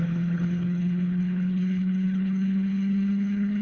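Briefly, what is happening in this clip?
Onboard sound of a racing sidecar outfit's engine running hard.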